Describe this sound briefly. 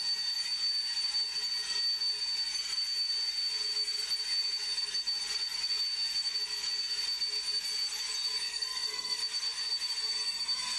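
ÖBB class 2068 diesel-hydraulic shunting locomotive moving a rake of coaches slowly along the platform.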